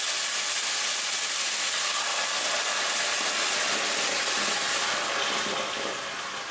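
Coconut milk poured into a hot, oiled stainless pan, sizzling and hissing loudly as it steams; the hiss eases off over the last couple of seconds.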